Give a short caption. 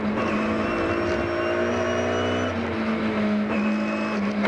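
BMW rally car's engine heard from inside the cabin, driven hard: it revs up, drops in pitch at each shift or lift for a corner, and climbs again, over and over. A thin high whine rises and falls with it.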